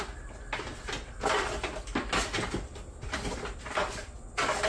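Disposable aluminium foil tray crinkling and knocking as gloved hands toss and rub seasoning into meat in it, in irregular sharp crackles that are loudest about one and a half seconds in and again near four seconds.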